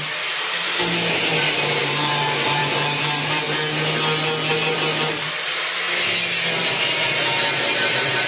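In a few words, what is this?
angle grinder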